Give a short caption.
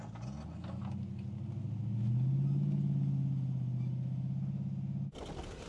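Jeep Gladiator's engine working the truck up over a rocky washout, its pitch dipping and rising with the throttle.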